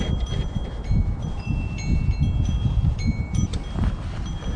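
Wind chimes ringing: a scattered run of clear high notes at several pitches, each struck sharply and dying away, over a low rumble.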